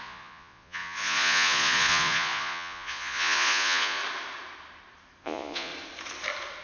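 Toy car's small electric gear motor whirring in several bursts, each starting suddenly and fading, with a few sharp clicks: power switched on and off to the motor by a relay as the IR sensor detects the stick in front of it.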